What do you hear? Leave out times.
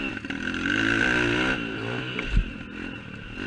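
YCF pit bike's engine revving up and down as it is ridden hard, shifting through the gears on a dirt track, heard from a helmet-mounted camera.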